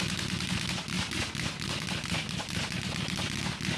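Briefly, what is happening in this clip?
Fireworks display: a ground fountain hissing faintly.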